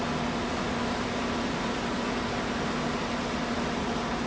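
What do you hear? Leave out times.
Large diesel engine running steadily with an even hum, fed with injector cleaner from a pressurised flush canister during an injector cleaning.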